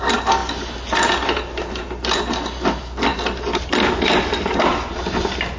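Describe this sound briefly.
Steel roller chain and gear shaft clinking and rattling against the aluminium case of a Polaris transmission as the chain drive is fitted by hand. The sound is a run of irregular clicks and knocks with light scraping between them.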